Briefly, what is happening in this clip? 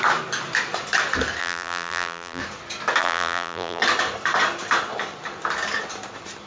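Indian ringneck parakeets clambering over a wire cage: scattered metallic clinks and taps of beaks and claws on the wire, in irregular bursts.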